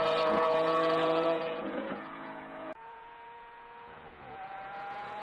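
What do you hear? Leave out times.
A high-revving car engine accelerating hard, its pitch climbing steadily with brief drops at gear changes.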